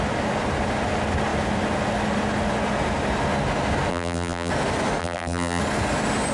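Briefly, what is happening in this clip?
Peterbilt semi truck cruising at highway speed alongside, its diesel engine droning steadily over a haze of road noise.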